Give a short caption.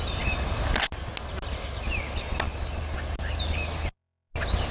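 Outdoor birdsong with a steady high trilling chirp running throughout, over a low rumble.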